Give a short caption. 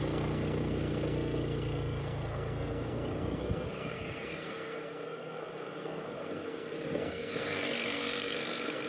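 Motorbike running at steady road speed, heard from the rider's seat, with wind and road noise.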